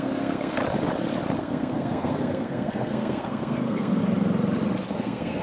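Bajaj CT100's single-cylinder engine running while the motorcycle rides along a busy street, its note wavering and dipping about four seconds in, with traffic noise around it.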